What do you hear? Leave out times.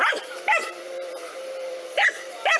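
A dog barking repeatedly at a reared cobra, about six short yelping barks spaced unevenly.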